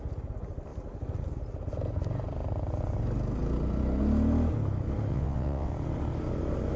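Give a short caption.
Motorcycle engine under way on a rough trail, revving up and easing off several times, its pitch rising in a few pulls.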